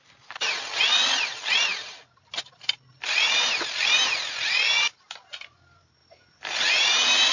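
Small electric hand drill with a thin bit boring holes through bamboo slats for reinforcing pegs: three runs, the motor whine rising and falling as the trigger is squeezed and eased. The last run is the longest and winds down near the end.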